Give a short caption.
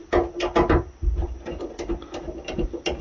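Small screws being backed out of a network switch's sheet-metal lid with a precision screwdriver: faint, irregular small clicks, ticks and scrapes of the bit and fingers on the metal cover.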